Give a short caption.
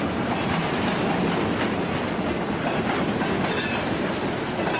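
Mixed freight train cars rolling past: steel wheels on the rails running with a steady rumble and clickety-clack.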